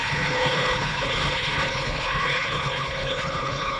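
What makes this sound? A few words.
drone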